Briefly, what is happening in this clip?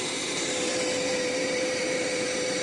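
Hoover PowerScrub XL Pet carpet cleaner running with its suction on, a steady drone with one constant tone over an even rushing hiss.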